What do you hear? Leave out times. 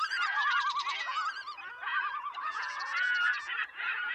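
A flock of birds calling over one another in rapid, overlapping honking calls.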